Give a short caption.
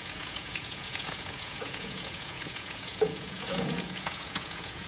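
Breaded swai fillets frying in hot butter and oil in a skillet: a steady sizzle.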